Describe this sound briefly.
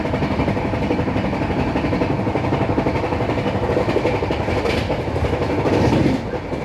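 Track sound of an Indian Railways LHB passenger coach running at speed, heard from its open door: a loud, steady rumble of wheels on rail with a few sharper clacks over rail joints.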